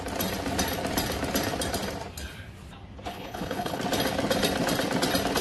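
Domestic sewing machine running, stitching a seam in satin fabric with a fast, even patter, in two runs with a short stop about two seconds in.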